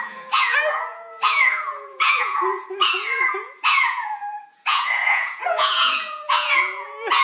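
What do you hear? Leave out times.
Pug howling: two long howls that slowly fall in pitch.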